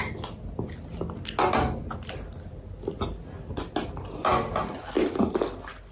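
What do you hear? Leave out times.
Close-miked chewing of spicy sauced chicken feet: irregular wet clicks and crunches as the small bones and cartilage are bitten and worked through, with no speech.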